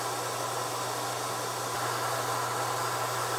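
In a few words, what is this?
heat gun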